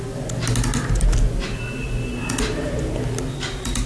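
Computer keyboard being typed on: a few scattered keystrokes coming in small clusters, faint.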